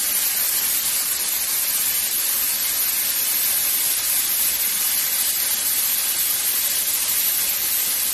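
Air plasma cutter cutting through a steel plate with its pilot arc on: the loud, steady hiss of the compressed-air plasma arc, which stops abruptly at the end.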